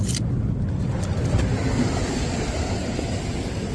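Steady low rumble of surf and wind along a rocky ocean shore, with two or three quick small clicks in the first half second.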